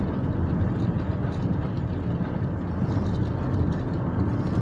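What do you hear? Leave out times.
Car heard from inside the cabin while driving at low speed: a steady rumble of engine and tyres on the road.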